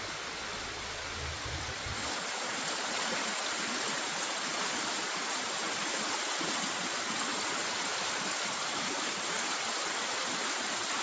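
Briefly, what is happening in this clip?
Rocky, shallow stream rushing over stones in a steady watery rush.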